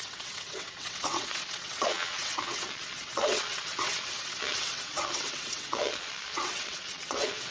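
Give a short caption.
A metal spoon scrapes and clinks against a metal kadai as cooked rice is stirred and tossed through a hot tempering, over a steady frying sizzle.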